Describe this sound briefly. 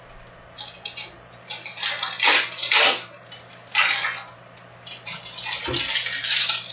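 Shiny plastic wrappers of Panini Prizm trading-card packs being torn open and crinkled, with cards handled and slid together, in irregular bursts of crackling. A faint steady hum lies underneath.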